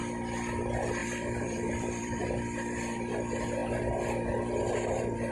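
Small boat's engine running steadily under way, with water rushing and splashing along the hull.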